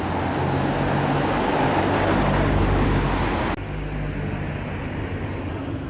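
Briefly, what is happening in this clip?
A passing vehicle's rumble.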